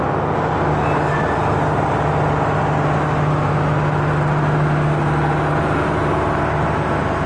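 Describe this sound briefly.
Steady low engine hum over a constant rushing noise.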